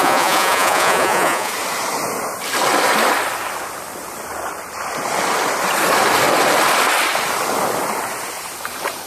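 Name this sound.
sea waves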